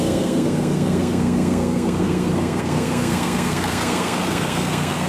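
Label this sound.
jet boat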